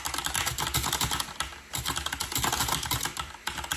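Fast typing on a HyperX tenkeyless mechanical keyboard fitted with white replacement keycaps: a dense run of key clicks, broken by two short pauses, one a little past the middle and one near the end.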